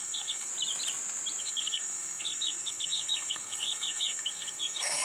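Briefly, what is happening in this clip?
Chicks in a brooder box peeping: a steady run of short, high, falling peeps.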